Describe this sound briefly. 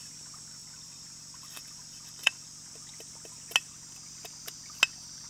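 A knife chopping galangal root: a handful of sharp clicks.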